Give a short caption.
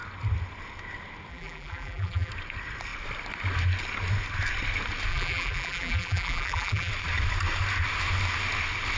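Sea water splashing and rushing around a surf kayak, heard through a helmet-mounted GoPro HD camera's waterproof housing. Uneven thumps and slaps of water come first.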